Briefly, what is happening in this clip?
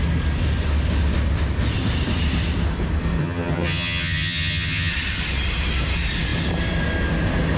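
Freight cars of a CSX manifest train rolling past close by: a steady rumble and clatter of steel wheels on the rails.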